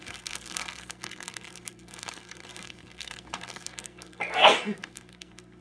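Clear plastic bag of potted aquarium plants crinkling as it is handled, with one short, loud sneeze about four and a half seconds in.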